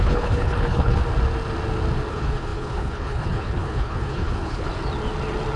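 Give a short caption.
Wind buffeting the action camera's microphone and road noise from travelling along a street, with a faint tone that slowly falls in pitch.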